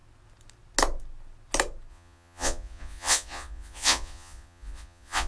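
Thick purple slime being pressed and squished by hand, giving a string of sharp wet clicks and pops, about one a second, starting a second in.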